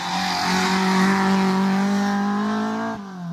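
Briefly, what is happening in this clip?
Race car engines revved hard through a slalom chicane, one car after another. The engine note repeatedly climbs and falls as each car accelerates, lifts and shifts gears.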